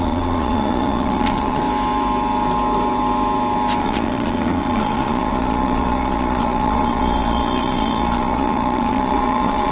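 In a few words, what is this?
mixer motor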